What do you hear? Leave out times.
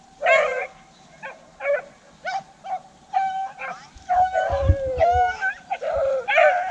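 Rabbit hounds baying on a rabbit's trail, a sign they are following its scent.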